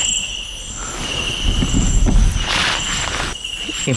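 Crickets and other night insects chirping in steady, evenly pulsing high tones. A brief rustle of movement is heard near the middle.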